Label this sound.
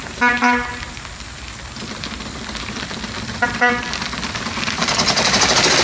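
steam car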